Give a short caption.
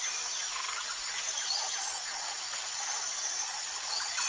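Outdoor ambience of insects: a steady, high-pitched chirring.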